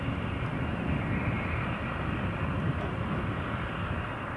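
Cessna 208 Caravan's Pratt & Whitney PT6A turboprop running steadily at taxi power while the plane taxis and turns, a continuous propeller and engine drone.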